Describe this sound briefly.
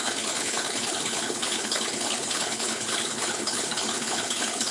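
Supercharged 350 small-block Chevrolet V8, with a Weiand 142 blower and Holley 750 carburettor, running steadily at idle in a ski boat's engine bay.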